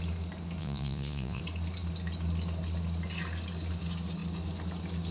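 Raw chicken pieces frying in oil in an iron karahi, a steady crackling sizzle, with a steady low hum underneath.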